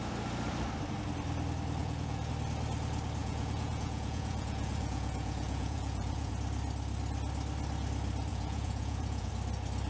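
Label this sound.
car engine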